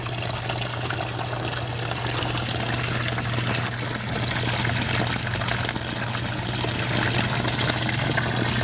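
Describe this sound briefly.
Water pouring steadily out of the open end of an underground electrical conduit and splashing into a flooded pit: running water that a broken water line is forcing through the conduit. A steady low hum runs underneath.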